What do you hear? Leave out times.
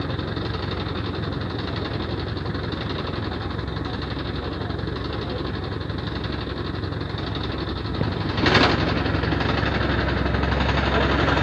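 Crane's diesel engine running steadily while it holds a tractor on the hook.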